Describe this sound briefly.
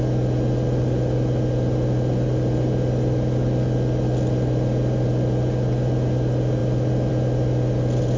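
Steady drone of a Beechcraft Bonanza F33's six-cylinder Continental IO-520 engine and two-blade propeller in flight, heard from inside the cabin. It is even and unchanging, with a deep hum at its core.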